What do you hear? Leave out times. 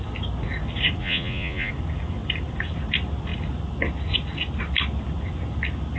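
Kitten eating dry kibble from a bowl: faint, irregular crunching and clicking.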